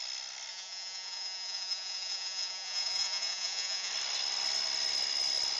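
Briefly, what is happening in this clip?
Fiat 55-56 DT tractor's diesel engine and drivetrain running as the tractor drives closer, growing louder, with a steady high-pitched whine over the engine noise.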